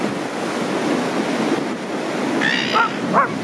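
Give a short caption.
Strong wind buffeting the camera's built-in microphone over surf washing up the beach.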